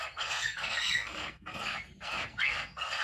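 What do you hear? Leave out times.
Cockatiels chattering and chirping in fast runs of short, shrill calls while a pair is mating.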